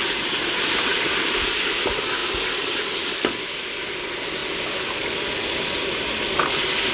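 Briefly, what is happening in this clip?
Food frying in hot oil in a pan, a steady sizzle, with a few sharp knocks of a utensil against the pan as it is stirred.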